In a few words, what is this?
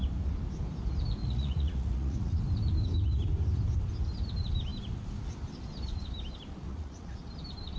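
bird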